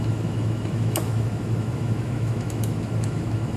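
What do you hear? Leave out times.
Steady low hum with a few faint clicks and taps.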